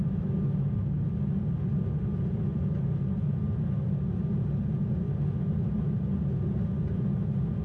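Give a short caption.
Steady cabin drone of an Embraer E190/195 airliner's twin GE CF34 turbofans and airflow, heard from a seat behind the wing. The engines are at climb power just after takeoff. The drone is a deep rumble with a faint steady high whine above it.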